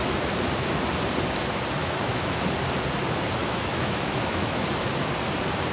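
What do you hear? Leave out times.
Steady rush of a fast-flowing river running over rocks and small rapids, an even, unbroken noise.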